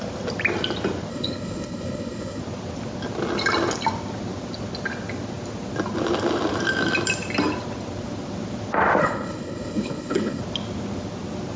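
Liquid poured from a glass jar through a small metal colander into a glass, in two short spells of trickling, with scattered light clinks of glass and metal. A sharp clink about eight and a half seconds in is the loudest sound.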